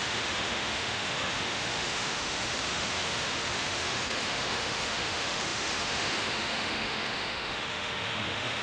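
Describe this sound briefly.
Shortwave static hiss from a software-defined receiver tuned between stations, with no signal coming through.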